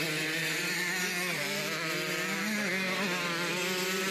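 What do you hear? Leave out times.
Several classic motocross dirt bikes racing, their engines revving up and down as the riders accelerate and shift. Overlapping engine notes keep rising and falling in pitch.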